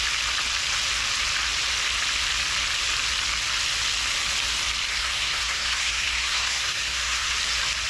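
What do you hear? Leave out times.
Breaded chicken pieces pan-frying in shallow shortening in a cast iron skillet: a steady, even sizzle.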